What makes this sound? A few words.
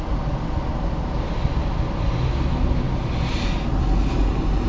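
car interior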